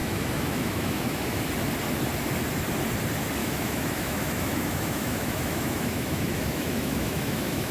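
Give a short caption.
Waterfall in heavy flow: white water pouring through a rocky gorge with a loud, steady rush.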